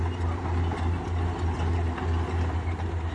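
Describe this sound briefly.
Bulldozer's diesel engine running steadily with a rapid low throb, with occasional short clanks over it.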